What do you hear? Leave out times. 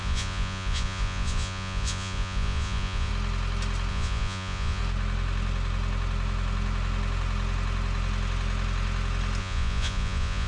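New Holland skid steer's diesel engine idling steadily.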